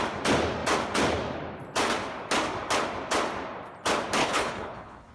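Pistol shots on an indoor range, about a dozen in quick, uneven succession, each echoing off the range walls. They stop about four and a half seconds in.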